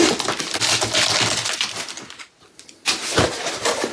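Sellotape being ripped off a cardboard box, a sharp rip just after the start followed by crackly rustling of tape and cardboard. After a short pause, a knock and rustle as the cardboard flaps are pulled open.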